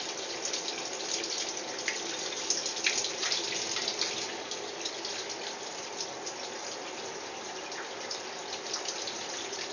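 Shower water spraying steadily down into a bathtub and onto a wet cat standing under it, an even hiss with small scattered splashes.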